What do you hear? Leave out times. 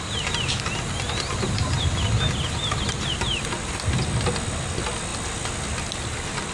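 Steady rain pattering on window glass with scattered sharp ticks and pops.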